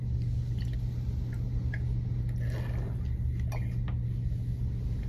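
A steady low hum, with a few faint light clicks and a brief soft hiss about two and a half seconds in, as a probe is rinsed with a squeeze wash bottle over a glass beaker.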